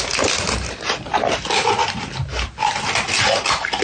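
Closed-mouth chewing of a crunchy bear-shaped biscuit with strawberry filling: faint, irregular small crunches, the loudest right at the start.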